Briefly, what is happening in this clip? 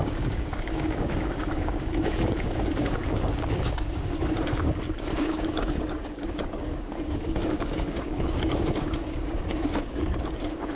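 Wind rushing over the microphone of a mountain bike descending a rough dirt singletrack, with the bike rattling and knocking over the bumps and a steady buzz underneath.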